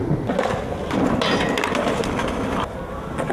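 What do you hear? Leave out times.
Skateboard wheels rolling on concrete, broken by a run of sharp clacks and slaps of the board and trucks hitting down.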